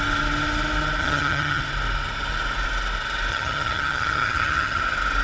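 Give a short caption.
A 1979 Arctic Cat El Tigre 6000 snowmobile's Suzuki 440cc liquid-cooled two-stroke engine running under way. Its engine speed climbs and falls back several times as the throttle is worked, over a steady high whine.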